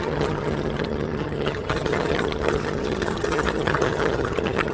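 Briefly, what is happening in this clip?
Steady wind and road noise from riding, picked up by a bike-mounted action camera.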